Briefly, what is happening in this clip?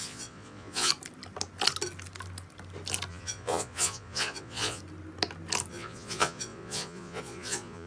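Clear slime squelching softly with scattered small clicks as hands press it in a bowl.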